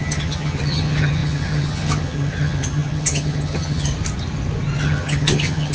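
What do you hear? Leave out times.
A cat lapping water from a bowl, making faint irregular wet clicks. There are a few faint bird chirps and a steady low background rumble.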